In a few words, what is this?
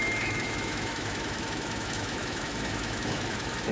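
car engine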